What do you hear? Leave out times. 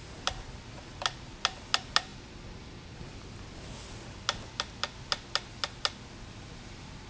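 Hand tools working the bolts of a motorcycle's aftermarket rearset brackets: short quick runs of sharp metal clicks, like a ratchet wrench being cycled, over a steady low hum.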